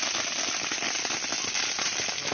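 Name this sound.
grass fire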